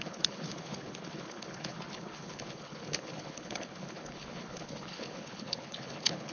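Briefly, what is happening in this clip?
Wood fire burning in a fireplace: a steady low noise of the flames with frequent sharp crackles and pops scattered irregularly throughout.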